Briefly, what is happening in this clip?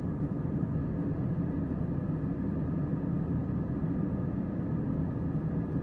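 Cabin noise of an Airbus A321 in cruise: a steady, even low rumble of airflow and engines, with a steady hum running through it.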